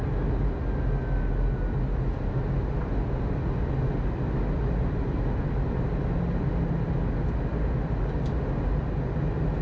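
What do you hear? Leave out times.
Steady cabin noise of an Airbus A320 in flight, heard from a window seat over the wing: a deep engine drone under a rush of airflow.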